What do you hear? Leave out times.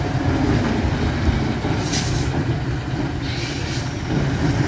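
Diesel engine of a heavily loaded ten-wheel lorry running at low speed round a tight bend: a steady low rumble.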